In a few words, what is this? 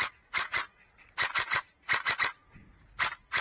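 airsoft gun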